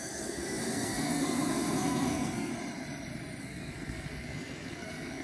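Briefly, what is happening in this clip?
Turbine engine of a radio-controlled BAE Hawk model jet running with a high whine while it taxis.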